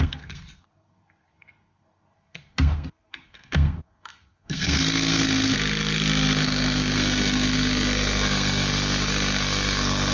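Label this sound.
Lego gear train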